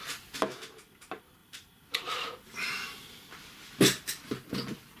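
Handling noise at a desk: scattered light clicks and knocks as a small plastic dash camera is handled and set down on a wooden tabletop, with a few brief rustles. The loudest knock comes about three and a half seconds in, followed by a few smaller clicks.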